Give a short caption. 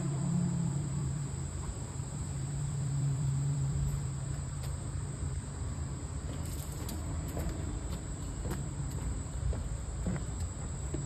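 Insects trilling in a steady high-pitched drone, over a low hum.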